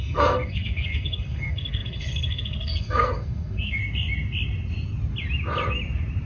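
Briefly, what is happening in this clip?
Songbirds chirping and trilling over a steady low rumble of outdoor noise.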